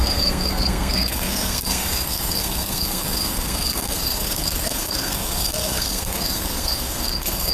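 Insect chirping steadily in a high, even rhythm, about four chirps a second, with a faint high hiss that starts about one and a half seconds in and stops near the end.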